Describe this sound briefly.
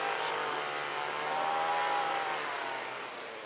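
An engine running, its pitch slowly wavering up and down.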